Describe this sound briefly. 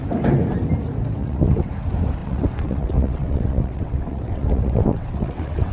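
Gusty wind buffeting the microphone over choppy harbor water slapping against floating docks that are rocking hard, in uneven swells.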